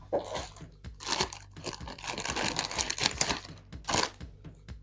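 Plastic breast milk storage bags crinkling and crackling as one is pulled out of its pack, a busy run of irregular rustles.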